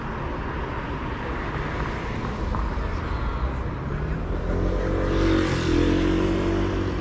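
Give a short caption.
Street traffic rumbling steadily.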